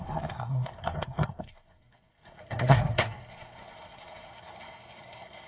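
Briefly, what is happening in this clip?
Irregular knocking and rattling of a Hobie 21 catamaran's gear being handled on its trailer, close to the camera mounted on the spinnaker pole.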